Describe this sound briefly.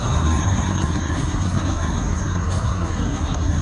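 Steady outdoor background: a low, even hum with a thin, steady high-pitched whine above it and no distinct events.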